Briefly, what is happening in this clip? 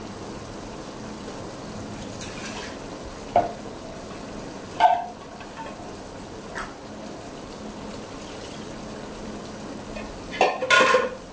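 Chopped ridge gourd and tomato sizzling steadily in a stainless steel pot over a gas flame.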